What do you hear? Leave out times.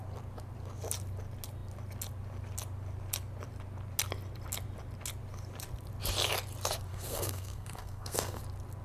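Close-miked eating: biting and chewing meat off a curried mutton leg bone.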